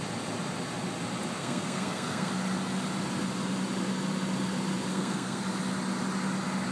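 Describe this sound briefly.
Piper Tomahawk's four-cylinder Lycoming engine and propeller droning steadily, heard from inside the small cabin.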